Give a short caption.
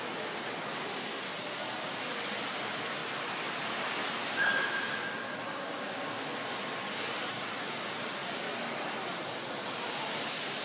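Steady noisy hum of a large indoor show hall with faint crowd chatter.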